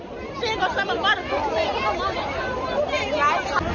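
Crowd chatter: many young people talking and calling out at once, no single voice clear.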